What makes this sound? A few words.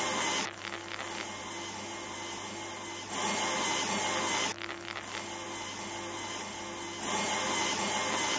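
machinery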